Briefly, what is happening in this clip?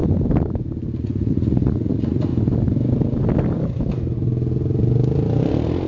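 Suzuki LT-Z250 quad's single-cylinder four-stroke engine running and revving up and down as the quad is ridden around and slid on snow.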